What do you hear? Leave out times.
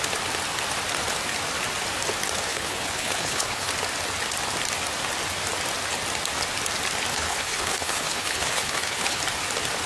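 Steady rain falling.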